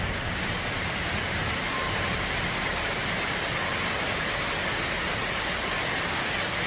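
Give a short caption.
Heavy rain falling steadily, a constant hiss.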